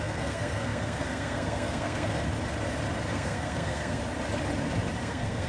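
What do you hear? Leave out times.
Large diesel locomotive engine idling steadily.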